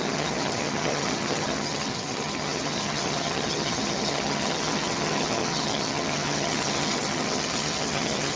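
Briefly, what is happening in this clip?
Striped bass fillet sizzling steadily as it sears in very hot olive oil in a stainless steel pan over a gas burner, with a couple of small sharp clicks.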